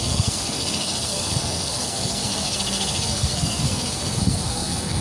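Steady high hiss of outdoor riverside ambience, with light wind rumble on the microphone now and then.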